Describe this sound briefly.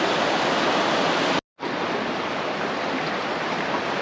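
Yuba River rapids rushing over granite boulders.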